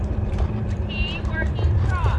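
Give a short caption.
Horse trotting, its hoofbeats muffled by the sand arena footing.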